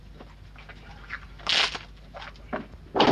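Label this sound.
door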